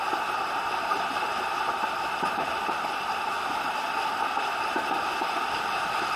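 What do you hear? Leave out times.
Steady running noise of a narrow-gauge steam railway carriage heard from inside, a continuous rush with light irregular clicks.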